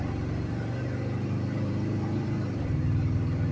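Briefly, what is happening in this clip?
1978 Chevrolet C10 pickup's engine heard from inside the cab.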